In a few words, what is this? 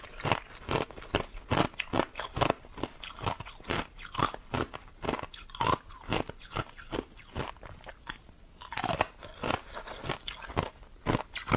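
ice chewing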